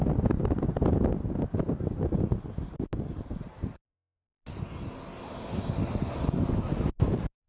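Rumbling ride noise and wind noise of a moving vehicle on a camcorder microphone, strongest low down, with more hiss in the second half. The sound cuts out completely for about half a second around the middle and again briefly near the end.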